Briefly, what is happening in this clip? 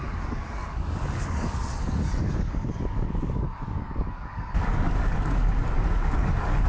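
Steady wind noise buffeting the microphone.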